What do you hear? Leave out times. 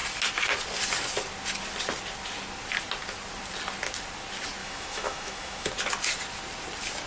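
A sheet of printer paper being folded and creased by hand.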